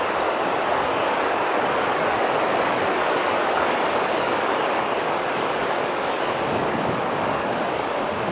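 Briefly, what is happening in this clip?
Ocean surf: rows of waves breaking close to shore, a continuous, steady rush of water.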